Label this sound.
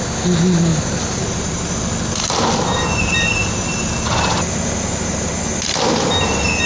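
camera flash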